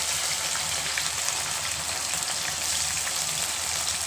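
Marinated boneless chicken pieces deep-frying in a pan of hot oil: a steady sizzle made of many small crackling pops.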